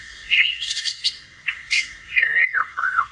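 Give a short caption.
Caged hill myna and white-rumped shama singing.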